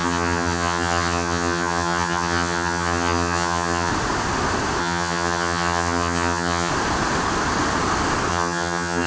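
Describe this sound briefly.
Small river waterfall: whitewater pouring steadily over rocky steps in a continuous, even rush.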